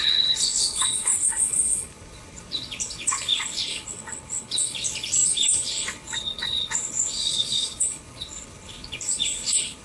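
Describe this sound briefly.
Birds chirping in fast, repeated high trills, with a few short gliding whistled calls and scattered clicks.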